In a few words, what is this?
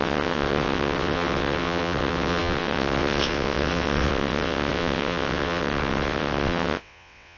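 river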